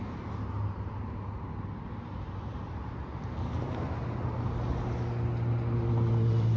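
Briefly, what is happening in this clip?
Road traffic running steadily.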